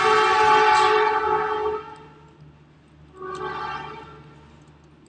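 A loud horn sounds two steady blasts: a long one of about two and a half seconds, then after a gap of about a second a shorter, weaker one that fades out.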